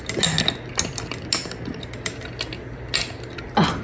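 Irregular light metallic clicks and taps as a bolt is worked by hand into the threaded hole of a chrome foot-rest bracket, the sharpest click about three seconds in.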